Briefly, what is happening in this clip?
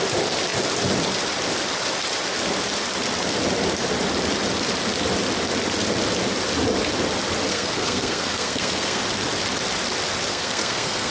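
Steady rain falling, an even hiss of many drops.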